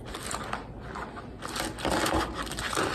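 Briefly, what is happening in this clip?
Close-up eating sounds: a person chewing and biting into a fast-food burger and fries.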